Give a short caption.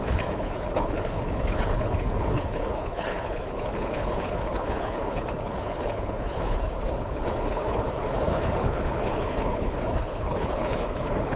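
Wind rushing over an action camera's microphone with road-bike tyres humming on tarmac, a bicycle ridden at speed.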